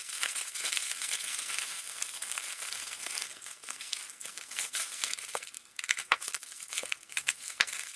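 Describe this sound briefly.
Plastic bubble wrap crinkling and rustling as hands unwrap packed parts, with many small crackles throughout.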